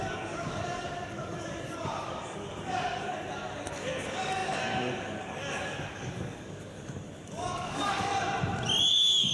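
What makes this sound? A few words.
whistle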